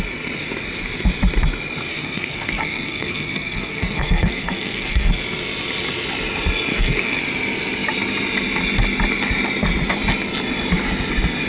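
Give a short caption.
Muffled underwater sound picked up by a submerged camera.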